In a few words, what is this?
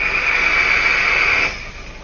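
vape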